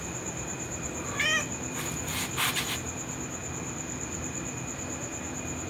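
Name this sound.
cat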